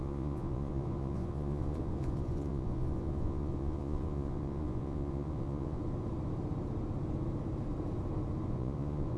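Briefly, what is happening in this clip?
KiHa 261 series diesel multiple unit heard from inside the carriage while running.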